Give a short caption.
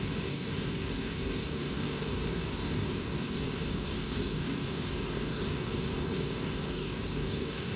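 Cobbler's finishing machine running steadily, its spinning abrasive cone scouring the edge of a leather patch held against it.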